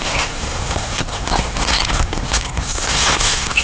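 Handling noise: rustling and many sharp clicks as a phone is moved about close to its microphone, loudest around the middle.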